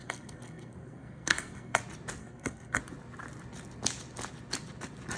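White plastic spoon working through baked cheesy meatball pasta in a disposable aluminum foil pan: irregular sharp clicks of the spoon and the foil pan, the loudest about one and a half seconds in.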